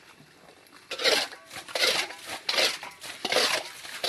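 A series of five harsh scraping or crunching strokes, about one every two-thirds of a second, starting about a second in.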